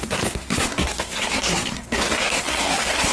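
Inflated latex modelling balloon being folded and handled: rubbery rubbing and crinkling of the balloon against the hands, with scattered small clicks and taps.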